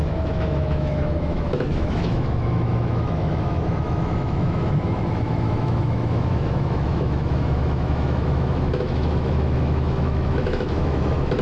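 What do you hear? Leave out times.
Scania L94UA bus heard from inside while under way: a steady diesel engine drone, with the whine of its ZF automatic gearbox gliding up and down in pitch.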